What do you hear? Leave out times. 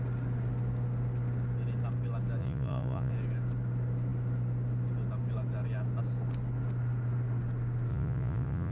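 Steady low drone of engine and road noise heard inside a vehicle cruising at highway speed, about 110–120 km/h.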